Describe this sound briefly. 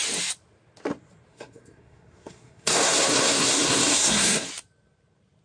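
DeWalt cordless drill boring into the steel shell of an old refrigerator compressor, in two runs.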